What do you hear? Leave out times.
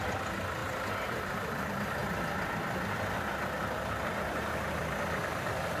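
Steyr 4075 Kompakt tractor's diesel engine idling steadily.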